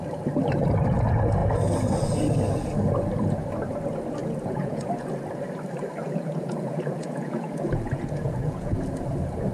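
Scuba breathing heard underwater: exhaled bubbles gurgling and rushing past the camera, loudest in a swell about half a second in, with a brief hiss about one and a half seconds in.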